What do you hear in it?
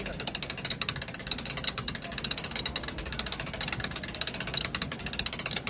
Sound effects > Other mechanisms, engines, machines
MECHGear-Samsung Galaxy Smartphone, CU Two, Cranking Together, Drawbridge Nicholas Judy TDC
Mechanical gears cranking. Useful for a drawbridge. Recorded at Bass Pro Shop.